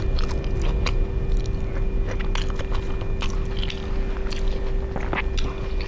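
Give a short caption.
Close-miked chewing and biting of a person eating rice and vegetables by hand, with frequent irregular wet clicks and crunches from the mouth, over a faint steady electrical hum.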